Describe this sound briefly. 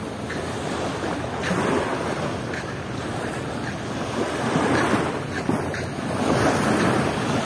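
Water washing at the shore, with wind on the microphone.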